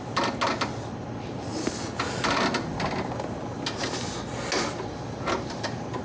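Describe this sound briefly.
Scattered light clicks, knocks and rubbing from a plate-loaded chest press machine being worked.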